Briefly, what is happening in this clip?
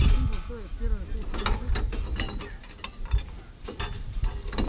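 Irregular clinks and knocks of metal hardware being handled at the foot of the pole, over a low wind rumble on the microphone, with indistinct voices.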